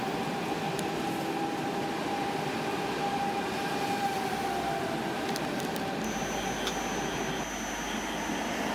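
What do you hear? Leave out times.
A Pendolino electric train running into a station at low speed: a steady electric whine over rolling rumble.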